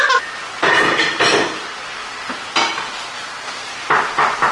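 Kitchen utensil stirring and scraping in a dish, with a steady hiss and several sharp clinks of cutlery and dishes near the end.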